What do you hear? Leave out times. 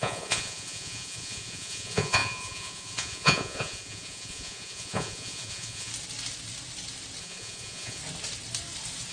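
Fatty meat and sliced onions sizzling in oil in a frying pan, with wooden chopsticks clicking and scraping against the pan as they are stirred.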